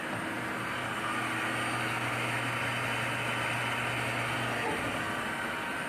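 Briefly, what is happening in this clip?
Okuma LR-15M CNC lathe running with a steady motor hum.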